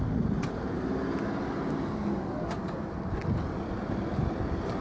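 1997 Jaguar XK8's 4.0-litre V8 idling steadily, heard at the exhaust.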